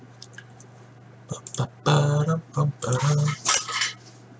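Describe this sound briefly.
Scattered clicks and taps of computer keyboard typing over a steady low electrical hum.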